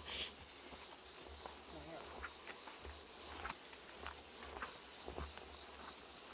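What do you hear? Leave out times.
A steady high-pitched chorus of crickets chirping.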